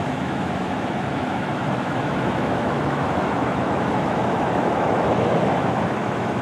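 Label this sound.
siren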